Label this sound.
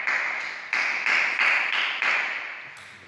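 table tennis ball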